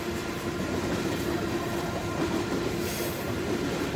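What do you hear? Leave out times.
Freight train cars rolling steadily past close by.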